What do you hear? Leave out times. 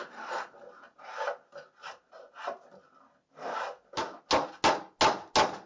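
Hand tools rasping on wood in back-and-forth strokes.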